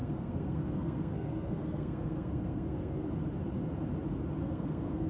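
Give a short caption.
Steady cabin noise inside a Boeing 737-700 in flight on approach: the even, low rush of airflow and its CFM56-7B turbofan engines. There are no changes in pitch or level.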